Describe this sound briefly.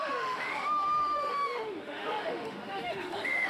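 Overlapping voices of several spectators talking and calling out at once, a steady chatter in which no single speaker stands out.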